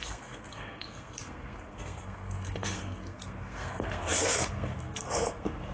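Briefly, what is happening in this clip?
Close-miked chewing and biting of crunchy food: wet chewing sounds with frequent sharp crunches, a few of them louder, as spicy papaya salad with rice noodles and raw vegetables is eaten.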